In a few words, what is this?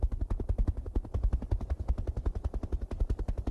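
thudding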